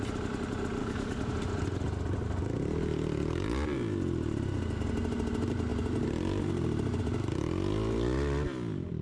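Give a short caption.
Trail motorcycle engine revving up and down again and again as it is ridden along a trail, with some clatter and a steady hiss.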